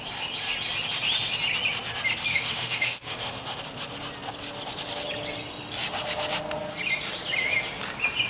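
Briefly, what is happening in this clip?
Paper towel rubbed over wet oil paint on a canvas to blend it, a soft scratchy rubbing that comes in spells, with birds chirping throughout and a low steady hum underneath.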